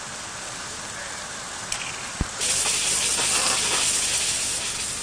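Miniature live-steam locomotive venting steam: a steady hiss at first, then, after a short knock about halfway through, a loud high hiss as steam jets from the open cylinder drain cocks.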